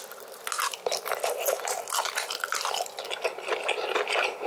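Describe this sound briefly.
Close-up chewing of cheesy grilled chicken: wet mouth smacks and crunching bites in a rapid, continuous stream of clicks, very close to the microphone.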